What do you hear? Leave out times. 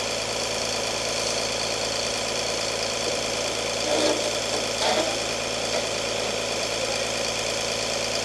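Diesel engine idling steadily.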